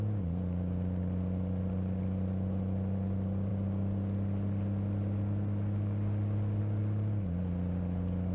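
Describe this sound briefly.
Tractor engine pulling away and accelerating up through the gears.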